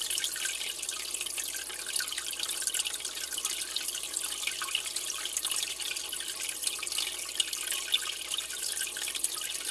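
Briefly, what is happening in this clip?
Aquarium water trickling and bubbling: a steady, even fizz of tiny drips and splashes.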